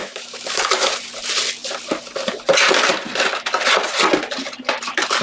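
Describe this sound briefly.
Plastic shrink-wrap being torn and crinkled off a cardboard trading-card hobby box: continuous rustling with many sharp crackles.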